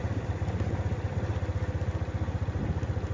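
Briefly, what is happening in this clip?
Small motorcycle engine running at low speed, a steady, rapid, even pulse.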